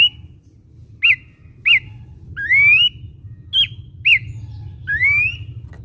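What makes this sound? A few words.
babbler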